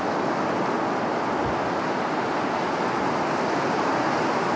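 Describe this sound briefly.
Stormy sea surf breaking on a sandy beach: a steady wash of waves, with louder hissing surges now and then. Wind buffets the microphone in a few brief low thumps.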